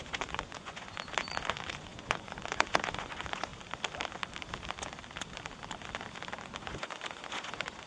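Rain pattering close to the microphone: a dense, irregular crackle of drops over a steady hiss.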